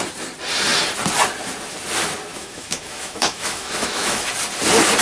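Nylon fabric and straps of a Bach trekking backpack rustling as its lid is pulled down and fastened, with a few sharp clicks from the fastenings, the loudest about three seconds in.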